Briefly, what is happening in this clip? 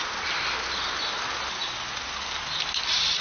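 A red fox foraging at a pipe feeder, making scattered faint clicks and crackles.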